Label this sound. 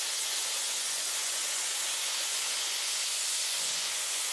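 steam locomotive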